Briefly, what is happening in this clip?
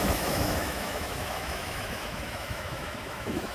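Mahindra Bolero SUV overtaking close alongside.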